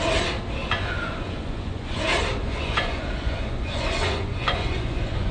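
Seated hip abduction machine worked through repetitions: a rasping stroke about every two seconds, each followed by a light click, as the pads swing out and back and the weight stack moves.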